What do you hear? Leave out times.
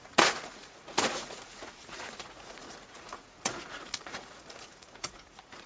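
Peach-tree twigs cracking and rustling as branches are pulled and snapped by hand: a handful of sharp, irregular cracks.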